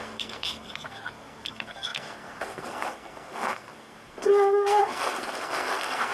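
Cardboard gift box handled with a few sharp clicks, then tissue paper rustling and crinkling as a hand goes into it. A brief hummed note comes about four seconds in.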